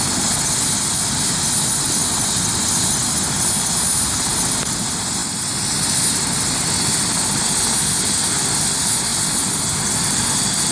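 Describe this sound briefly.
Bell 407 helicopter's single turboshaft engine running at ground idle with the main rotor turning, kept running while it is refuelled: a steady high turbine whine over the even rush of the rotor.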